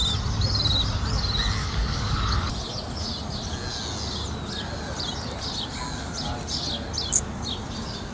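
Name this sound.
bird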